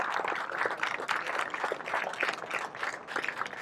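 Audience applauding, many hands clapping at once, the applause gradually thinning out.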